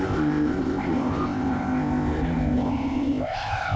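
Dirt bike engine at full throttle accelerating up a grassy hill in a drag race, its note holding high and wavering. Near the end the revs flare sharply up and drop back again.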